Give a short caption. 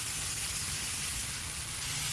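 Ribeye steaks sizzling in a cast-iron grill pan over a wood campfire: a steady frying hiss, with a few faint clicks.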